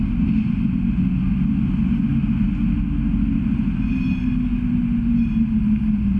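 Double-decker bus engine running close by: a loud, steady low rumble with a droning note that sinks slightly near the end, over city street traffic.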